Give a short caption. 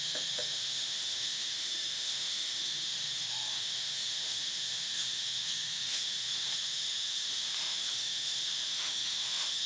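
Steady chorus of insects, an unbroken high-pitched drone.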